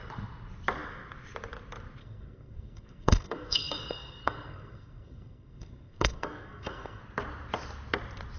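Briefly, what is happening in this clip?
Table tennis rally: the ball clicking off the rackets, one faced with Nittaku Genextion rubber, and bouncing on the table in a quick, uneven rhythm, with a few sharper, louder strokes standing out. Brief high squeaks come in now and then between the hits.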